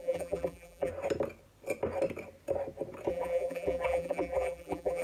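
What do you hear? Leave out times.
A spoon stirring dry mug-cake mix (self-raising flour, caster sugar and cocoa powder) in a mug, clinking and scraping against the sides in quick, irregular strokes.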